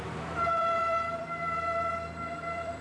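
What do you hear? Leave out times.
A Philippine National Railways diesel multiple unit departing.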